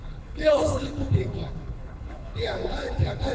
National Chiang Kai-shek Memorial Hall, Taipei - Speech
event activity of the Tiananmen Square protests, Sony PCM D50 + Soundman OKM II